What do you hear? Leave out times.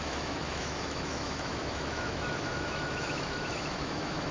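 Tropical forest ambience: a steady, high insect drone on one note, with scattered short high chirps and a drawn-out thin whistle from birds.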